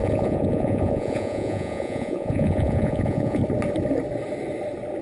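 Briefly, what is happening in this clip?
Scuba regulator breathing underwater, muffled through the camera's waterproof housing.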